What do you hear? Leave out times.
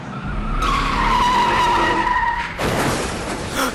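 Car tyres screeching in a skid, a loud screech that sinks slightly in pitch.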